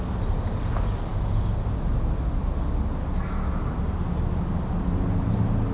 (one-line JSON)
{"title": "Florac, Rue du Rempart, the bells.", "date": "2011-07-14 19:08:00", "description": "Florac, Rue du Rempart, the bells\nFanfare in the background for the 14th of July", "latitude": "44.32", "longitude": "3.59", "altitude": "556", "timezone": "Europe/Paris"}